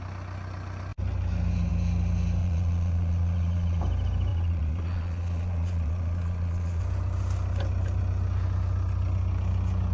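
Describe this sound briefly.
JCB 3DX backhoe loader's diesel engine running with a steady low drone.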